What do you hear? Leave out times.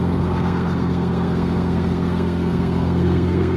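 Robinson R44 Raven II helicopter running on the ground before take-off, its Lycoming IO-540 six-cylinder engine running steadily while the main rotor turns slowly.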